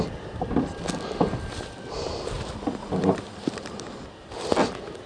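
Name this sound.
footsteps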